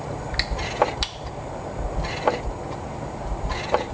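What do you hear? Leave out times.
1903 J.I. Case 9 hp steam traction engine idling slowly on low steam pressure, about 5 psi.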